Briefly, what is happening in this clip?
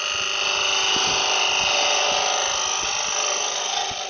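A 1-inch round-nose scraper cutting the inside of a wooden box blank turning on a lathe.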